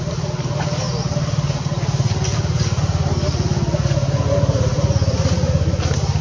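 A small engine running steadily with a low, rapid chugging, with a few short high chirps over it.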